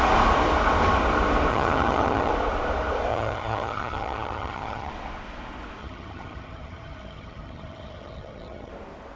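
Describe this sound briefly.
A Shinano Railway 115 series electric train passes at speed.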